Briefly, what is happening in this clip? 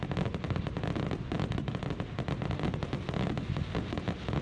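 Aerial fireworks bursting.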